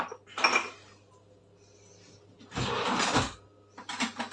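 Kitchen handling noises at the counter: two light clicks, a brief rough scraping rustle in the middle, then a few more quick clicks as spice jars and a bowl of egg mixture are handled, over a faint steady hum.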